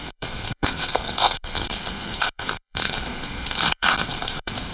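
A trading-card pack wrapper being torn open by hand, with irregular crinkling and crackling, broken up by several brief audio dropouts.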